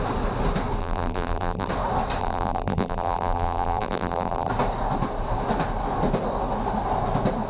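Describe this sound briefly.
Train running on jointed track.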